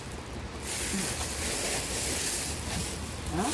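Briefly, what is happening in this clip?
Heavy rain pattering and dripping irregularly on an overhead roof, over a steady low rumble of wind.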